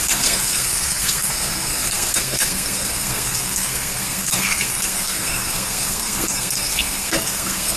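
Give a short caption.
Samosas deep-frying in oil in a kadai on moderate heat: steady sizzling with scattered pops and crackles.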